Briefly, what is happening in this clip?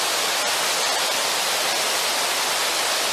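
Steady rush of the Brooks River's flowing water, an even hiss that does not change.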